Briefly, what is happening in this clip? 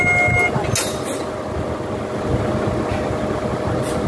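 A vehicle's backup alarm beeping in long steady tones, three in a row.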